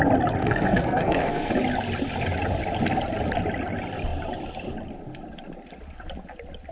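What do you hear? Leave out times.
Scuba exhalation bubbles from a diver's regulator, heard underwater.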